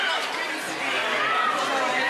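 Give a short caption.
Several voices talking over one another: pitch-side chatter from spectators and players at a football match, with a few sharp knocks.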